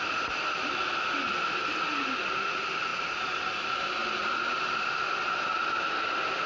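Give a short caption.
Station platform sound of trains: a steady mechanical hum with faint distant voices.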